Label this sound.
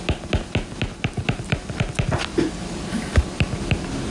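stylus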